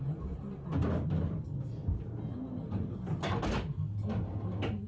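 A few sharp clicks and knocks of pool balls and cue on a pool table, over a low background of television sound.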